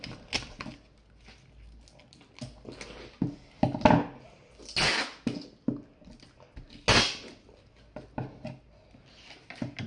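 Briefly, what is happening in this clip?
Paper being handled: short, sharp rustles and crinkles in irregular bursts.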